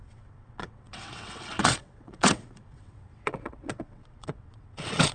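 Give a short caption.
A cordless power tool's motor runs briefly, driving 8mm bolts into a plastic cabin filter housing.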